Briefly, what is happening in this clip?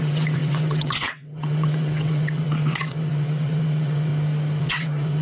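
Sharp plastic clicks from a hand-held dinosaur grabber toy snapping its jaws and arm, several times, over a steady low hum.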